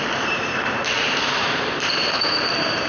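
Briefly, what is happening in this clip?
Table tennis ball clicking off the paddles and the table in rallies, with shoes giving short high squeaks on the hall floor.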